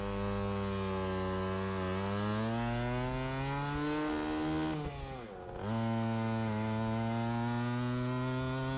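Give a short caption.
Yamaha YG5T Trailmaster's small two-stroke single-cylinder engine pulling away from a stop.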